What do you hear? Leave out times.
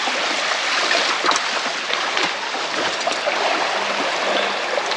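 Small wind-driven waves lapping steadily at a lakeshore, a soft even wash of water.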